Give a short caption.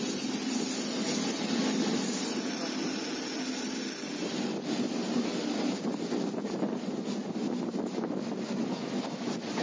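Passenger train running out of the station, heard from the open coach doorway: a steady rumble of wheels and running gear.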